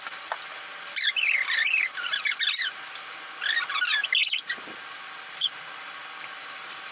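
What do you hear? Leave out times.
High-pitched squeaky chattering in short bursts, three main ones, from voices and table noise sped up in a time-lapse, giving a chipmunk-like sound.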